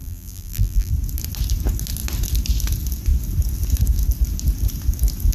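Wood bonfire crackling, with many irregular sharp pops and snaps from the burning branches and logs over a steady low rumble.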